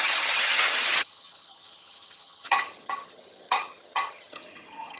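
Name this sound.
frying food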